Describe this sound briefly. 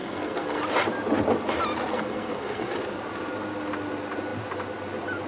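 Game-drive vehicle's engine running steadily at low revs as it creeps along a dirt track, with a handful of short knocks and clicks scattered through it.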